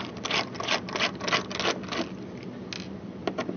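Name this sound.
screwdriver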